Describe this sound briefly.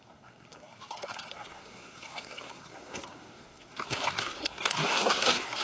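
A hooked blue catfish thrashing and splashing at the water's surface on the line.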